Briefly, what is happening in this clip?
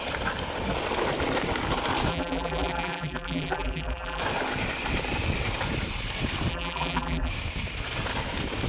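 Mountain bike ridden fast down a dirt singletrack: wind buffeting the handlebar-mounted camera's microphone over tyre noise on dirt, with the bike rattling and knocking irregularly over bumps.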